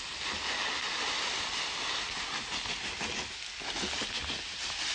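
Urea fertiliser granules pouring out of a sack into a plastic drum: a steady rushing hiss full of fine rattling ticks, with a few sharper ticks about four seconds in.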